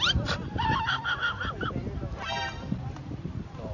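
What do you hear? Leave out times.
Several people's voices talking and calling out over one another.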